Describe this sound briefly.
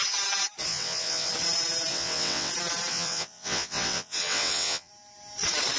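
Homemade mini cut-off grinder, driven by a 12 V car power-window motor, with its abrasive disc grinding through a metal rod: a steady, high-pitched grinding hiss with a thin whine over it. The sound cuts out briefly a few times.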